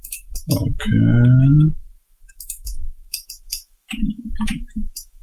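Irregular clicks of a computer mouse and keyboard. A short hummed voice sound comes about a second in, and a faint low murmur near the end.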